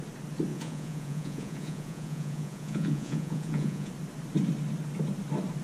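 Irregular light metallic clicks and ticks of a wrench and bolt at a brake upright as a brake caliper bracket bolt is threaded in by hand, over a steady low hum.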